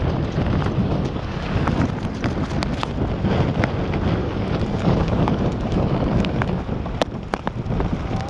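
Strong wind buffeting the microphone with a steady low rumble, stirred up by a large tornado passing close by, while scattered sharp ticks of raindrops strike the vehicle and microphone, more of them in the second half.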